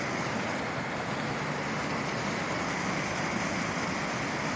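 Steady outdoor background noise picked up by a phone microphone: an even hiss with no distinct events.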